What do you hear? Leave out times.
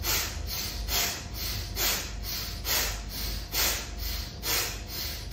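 A woman breathing forcefully in and out through her nose in a quick, even rhythm: paced yoga breathing timed to shoulder shrugs.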